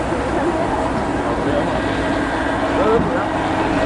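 Outdoor waterside ambience: a steady low rumble of motorboat engines on the canal, with people's voices chattering in the background and a brief bump about three seconds in.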